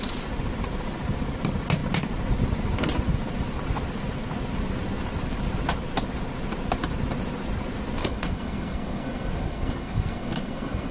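Scattered sharp clicks and taps of a screwdriver and hands on a plastic electrical socket plate as its fixing screws are driven in, the loudest about two seconds in, over a steady low background hum.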